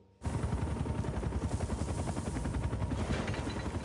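Tracks of a tracked remote-controlled robot clattering over rubble in fast, dense rattles over a low rumble. The sound starts abruptly about half a second in.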